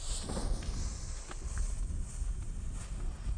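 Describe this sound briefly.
A fan of Weco GBV Asian Thunder single-shot bomb tubes going off.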